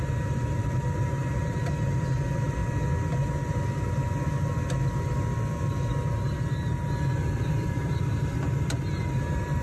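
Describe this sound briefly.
Gas furnace running with its fans on: a steady, even fan noise and low hum with a steady whine above it.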